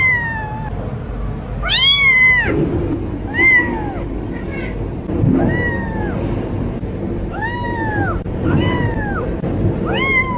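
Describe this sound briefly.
A very young kitten, between ten days and a month old, meowing over and over.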